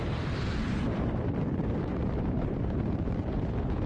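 Freefall airstream buffeting a helmet-mounted camera's microphone: loud, steady rushing wind noise with a heavy low rumble.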